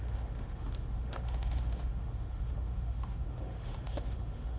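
Scattered small clicks and rustles of hands picking food out of a takeout tray, over a steady low hum.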